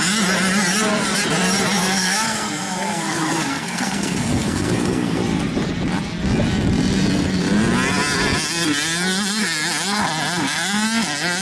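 Motocross dirt bikes' engines revving up and down on the track, several engine notes rising and falling over one another.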